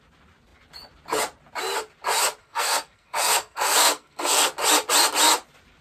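Cordless drill boring the spout hole into the solid tip of a powder horn, run in about ten short bursts of the trigger, roughly two a second, the bit grinding into the horn with a rasping sound.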